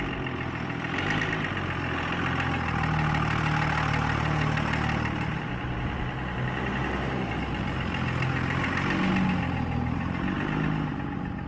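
A lifted 2001 Dodge Ram 2500's 5.9-litre 24-valve Cummins inline-six diesel running as the truck drives by. It is loudest about nine seconds in, when the truck passes close.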